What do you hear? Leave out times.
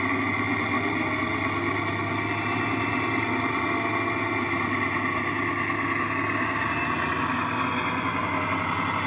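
Dapol Class 68 model locomotive's DCC sound decoder playing a JMC Class 68 diesel sound file through an EM2 speaker, bass-heavy: the diesel engine runs as the locomotive moves off.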